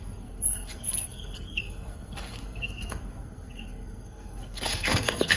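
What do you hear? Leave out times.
Young chickens peeping and clucking softly on and off, with three bouts of wing flapping and scuffling.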